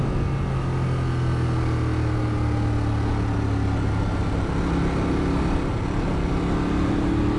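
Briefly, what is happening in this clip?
Ducati Monster 821's L-twin engine pulling along a winding road, its note rising under acceleration and dropping at each gear change.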